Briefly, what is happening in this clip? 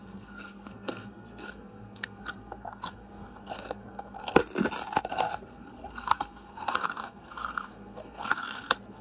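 Close-miked biting and chewing of chunks of charcoal: gritty, crisp crunching in quick irregular clicks.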